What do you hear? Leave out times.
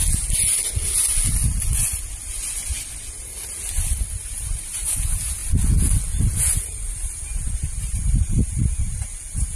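Nylon cast net being lifted from the water and handled on grass, its mesh rustling and crackling irregularly, with uneven low rumbles.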